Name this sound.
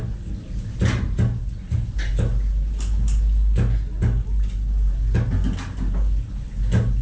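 kitchen utensils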